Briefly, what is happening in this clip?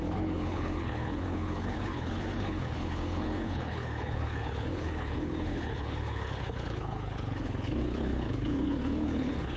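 KTM 350 single-cylinder four-stroke enduro motorcycle engine running under the rider.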